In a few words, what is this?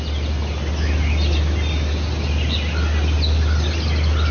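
birds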